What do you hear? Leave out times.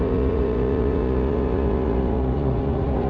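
Yamaha R1's inline-four engine under way, running steadily.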